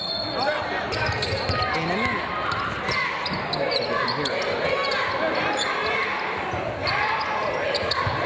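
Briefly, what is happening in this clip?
Basketball game in a gym: many spectators' voices and shouts echoing in the large hall, with a basketball bouncing on the hardwood court.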